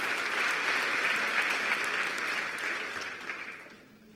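Large audience applauding, many hands clapping together; the applause dies away about three and a half seconds in.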